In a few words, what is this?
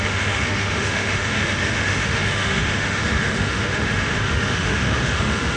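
steam locomotive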